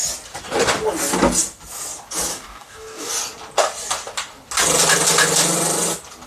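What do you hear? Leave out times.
A boy's voice making short wordless yells and vocal noises in bursts.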